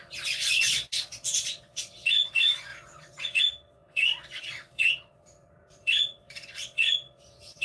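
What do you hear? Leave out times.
A flock of budgerigars chattering.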